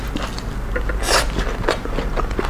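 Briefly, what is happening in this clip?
Close-miked biting and chewing of a large steamed bun with a green-bean filling: soft, wet mouth sounds with many small sharp clicks and a few louder bites. A steady low hum runs underneath.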